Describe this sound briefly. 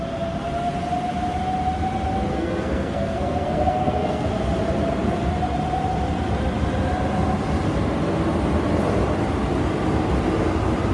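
A two-tone door chime.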